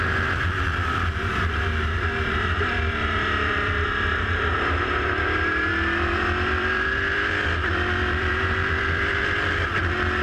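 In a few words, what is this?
race car engine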